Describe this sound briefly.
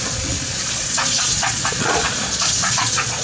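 Plastic and metal parts of an electric kettle's base connector clicking and knocking as they are handled and fitted back into the stainless steel kettle's underside.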